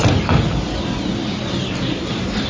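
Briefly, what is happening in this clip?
Chickens and small birds calling in the background.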